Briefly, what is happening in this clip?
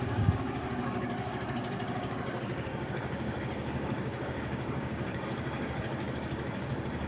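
Concrete mixer's engine running steadily with a fast, even beat.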